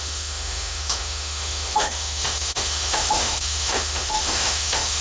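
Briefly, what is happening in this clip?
Oil sizzling in a ceramic-coated kadhai as turmeric fries with garlic-chilli paste and cumin.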